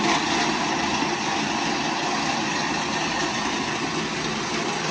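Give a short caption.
Motorised grass chopper running steadily, with short louder surges as bunches of grass are fed through it.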